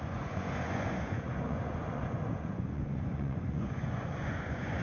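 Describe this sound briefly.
Small waves breaking and washing up a sandy beach.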